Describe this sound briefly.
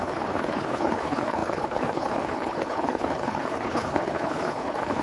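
Heavy rain falling steadily on a tarp shelter and the surrounding foliage, with scattered louder drops.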